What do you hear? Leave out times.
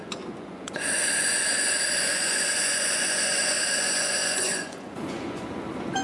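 Handheld laser welder's scanning head in laser-cleaning mode, giving a steady high-pitched whine with a buzzing edge as it cleans the oxidised discoloration off a weld.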